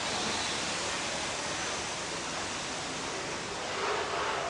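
Steady hiss of water spray at a car wash, an even rushing noise with no break.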